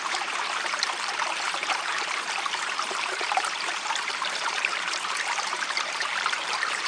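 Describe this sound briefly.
Flowing water running steadily, an even rush with fine splashing and trickling.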